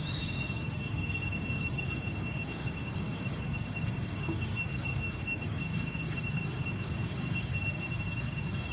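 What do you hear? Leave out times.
Steady high-pitched insect drone, typical of cicadas, holding two even pitches over a constant low rumble.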